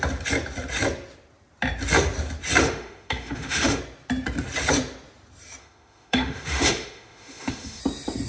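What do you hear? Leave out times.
Record 020C compass plane cutting along the curved edge of a wooden board in several runs of quick strokes.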